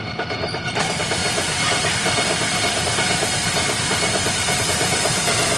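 Pressurised gas hissing steadily as it is released from a handheld canister through a rod into a ceiling ventilation grille. The hiss starts about half a second in.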